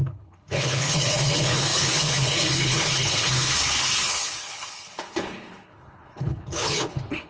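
Corded electric drill boring into a plywood cabinet side for about three seconds, then spinning down. A few short knocks follow near the end.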